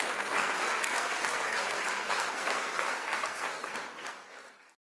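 Audience applauding in a hall, fading out about four and a half seconds in, then dead silence.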